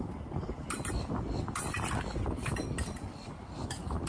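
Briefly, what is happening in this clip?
Épée blades clicking and clinking against each other in quick, irregular contacts during a fencing bout, in a few clusters over a steady low rumble.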